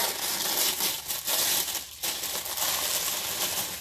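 Paper wrapping crinkling and tearing as it is pulled off a makeup palette, a continuous rustle that stops near the end.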